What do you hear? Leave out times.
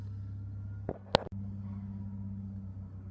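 A steady low hum.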